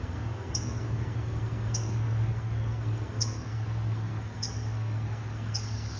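A small animal's short, high chirp, repeated five times about every second and a quarter, each note dropping slightly in pitch, over a steady low hum.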